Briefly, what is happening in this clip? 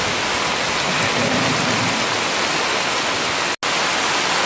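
Heavy, steady rain falling.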